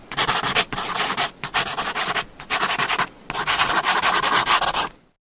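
Pencil scratching on paper in a series of quick writing strokes, about six stretches with short breaks between them, stopping shortly before the end.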